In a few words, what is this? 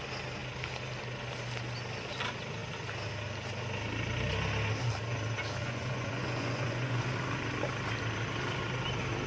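jeep engine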